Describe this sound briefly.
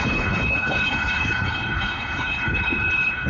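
Railroad crossing warning bell ringing steadily in high repeated tones while the signal lights flash, the crossing just activated before its gates lower, over a low, uneven rumbling noise.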